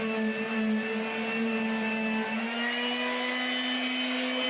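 Small corded electric sander running steadily, with a high motor whine, as it sands popcorn texture off a ceiling. Its pitch rises a little about halfway through and drops again near the end.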